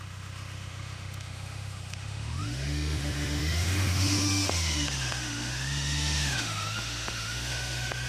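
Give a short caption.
Kawasaki Versys 1000's inline-four engine running steadily at low revs.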